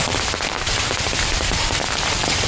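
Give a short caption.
Steady rain falling, with many separate sharp drop hits close by at irregular intervals.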